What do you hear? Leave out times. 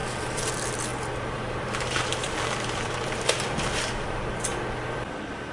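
Pot of water at a rolling boil, bubbling steadily, with spaghetti dropped in and a few sharp clicks of handling.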